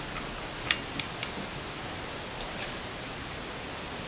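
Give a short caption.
Sparse clinks and taps of glass laboratory beakers and a glass stirring rod on a wooden table.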